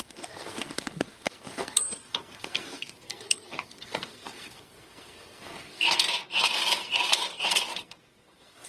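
Metal scraping and clinking of tools and parts being worked loose on an SUV's rear suspension. About five and a half seconds in, a cordless ratchet's motor runs in short bursts for about two seconds.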